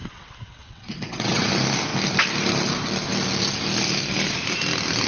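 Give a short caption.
Electric demolition hammer with a chisel bit hammering and chipping porcelain floor tiles loose from their mortar bed.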